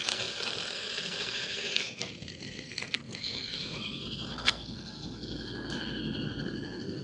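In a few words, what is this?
toy car motor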